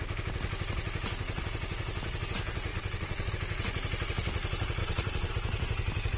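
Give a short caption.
Honda CB150R single-cylinder engine idling steadily, recorded close up, running on a fresh fill of 100% cooking oil in place of engine oil, which the owner finds makes it run smoother.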